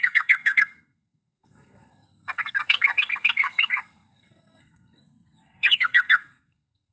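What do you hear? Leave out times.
Yellow-vented bulbul singing.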